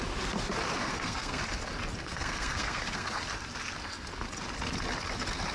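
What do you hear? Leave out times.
Mountain bike riding down a dirt trail: tyres rolling over packed and loose soil, with frequent knocks and rattles from the bike over bumps, and the noise rising and falling with speed.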